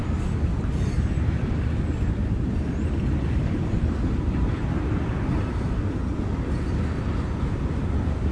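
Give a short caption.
A long freight train of tank cars and covered hoppers rolling past: a steady low rumble of wheels on rail.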